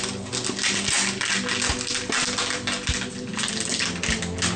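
Plastic wrapping on a trading-card pack being picked at and peeled off by fingers: irregular crinkles and small clicks.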